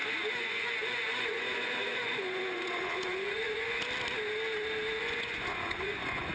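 Race car engine heard from inside the cockpit under hard driving, its note repeatedly rising and falling, with a longer dip to a lower pitch in the middle before it climbs again, over loud road and chassis noise.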